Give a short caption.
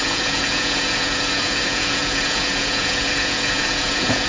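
A 0.37 kW peripheral booster pump starts and runs steadily with a whine of several fixed tones.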